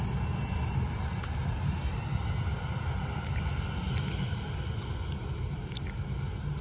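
Boeing 737 jet engines running at taxi power as the airliner rolls along the runway: a steady low rumble with a faint whine over it.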